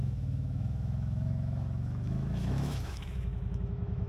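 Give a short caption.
CFMOTO ZFORCE 950 side-by-side's V-twin engine running under load, its note rising and falling with the throttle.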